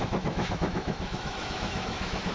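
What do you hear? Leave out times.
Great Western steam tank locomotive approaching and passing, its exhaust beating in a rapid, even rhythm.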